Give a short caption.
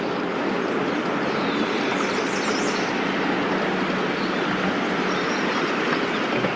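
River water running steadily over a shallow, rocky streambed.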